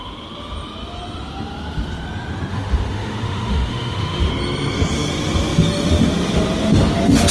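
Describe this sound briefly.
JR West electric local train pulling out of the station and accelerating past. Its traction motors give a whine in several pitches that rises steadily.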